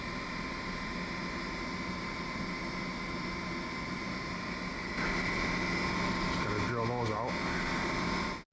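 Steady hum of shop ventilation or a fan, with a few fixed tones in it. About six and a half seconds in, a person's voice sounds briefly, wavering up and down in pitch.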